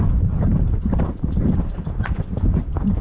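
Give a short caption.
Hoofbeats of a ridden grey horse on grass turf as it moves off across a field, an irregular run of dull knocks, with wind rumbling on the microphone.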